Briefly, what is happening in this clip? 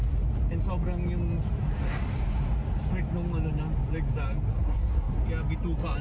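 Steady low rumble of a car's engine and tyres heard from inside the cabin while driving on a paved road. Low voices of people talking come and go at a few points.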